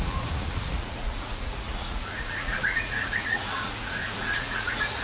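Birds chirping in the background, a run of short high calls through the middle of the stretch, over a steady low hum and rumble.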